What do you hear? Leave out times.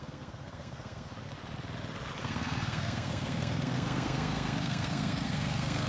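Small motorcycle engine running.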